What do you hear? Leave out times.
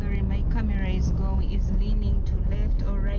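Car driving up a steep mountain road heard from inside, a loud steady low rumble of engine, tyres and wind. Indistinct voices come and go over it.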